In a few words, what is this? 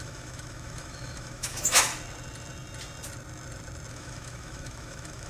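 hum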